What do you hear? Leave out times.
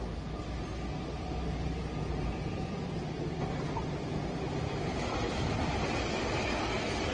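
Train running on the rails.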